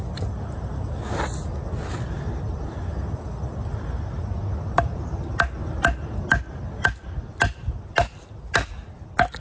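A wooden baton striking the spine of a Schrade Old Timer 169OT fixed-blade knife about eight times, roughly two blows a second, starting about halfway through. The blows are batoning the blade down through a knotty log, which splits.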